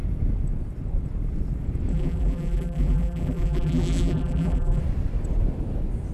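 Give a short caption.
Wind buffeting the microphone of a camera on a tandem paraglider in flight: a loud low rumbling rush that swells and eases.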